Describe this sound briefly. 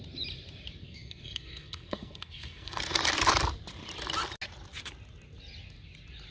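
A toy remote-control stunt car's small electric motors and tyres running over rough concrete.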